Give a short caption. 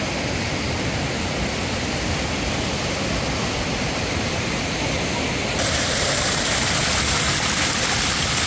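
Rushing water of a mountain stream and small waterfall, a steady roar.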